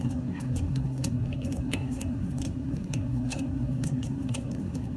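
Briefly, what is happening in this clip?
Light, irregular metallic clicks and ticks as a small hand socket is turned on an M3 bolt, unscrewing the nut of a home-made bolt-and-washer bearing press from a drone motor stator.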